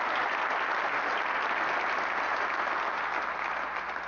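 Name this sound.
applause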